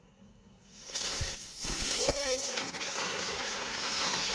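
A ground firework catching about half a second in and spewing sparks with a loud, steady hiss, a few pops as it takes light.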